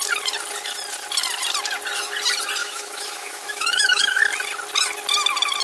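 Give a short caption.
Sped-up kitchen audio: high-pitched, squeaky chattering glides and rapid light clicks, as of a fork beating eggs in a glass bowl played fast, over a steady hum.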